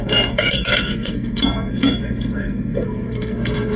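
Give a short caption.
Metal fork scraping tuna out of a tin can and clinking against the can and a ceramic plate.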